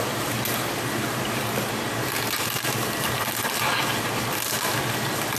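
Tribest slow masticating juicer running with a steady low motor hum while its auger crushes celery, giving irregular crackling crunches several times.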